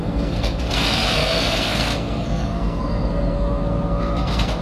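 Steady low machine rumble, with two bursts of hiss that start and stop abruptly, one about half a second in lasting over a second and another starting near the end.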